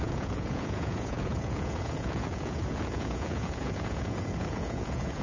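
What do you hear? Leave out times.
Onboard sound of a 72 V, 3000 W brushless electric go-kart running flat out at about 30 mph.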